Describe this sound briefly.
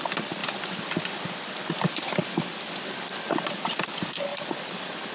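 Hand saddle stitching of a leather strap: needles pushed through the stitching holes and thread drawn tight, giving faint, irregular small clicks and taps with soft handling rustle.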